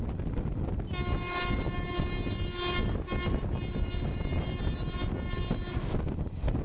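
Train horn sounding one long steady blast of about five seconds, with a brief dip partway, over the steady rumble of the moving train and wind on the microphone.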